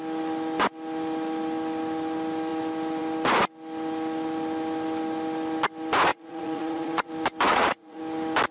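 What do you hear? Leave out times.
Helicopter cabin noise in flight.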